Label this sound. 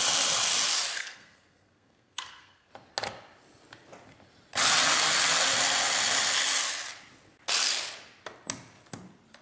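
electric screwdriver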